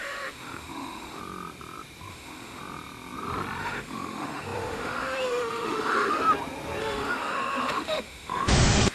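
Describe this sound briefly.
Pig-like squealing and grunting calls, a running string of pitched cries that rise and fall.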